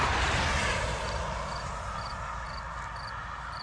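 Air rushing past a helmet-mounted camera on a moving motorcycle, with the engine's low rumble underneath. Loudest just after the start, then gradually quieter.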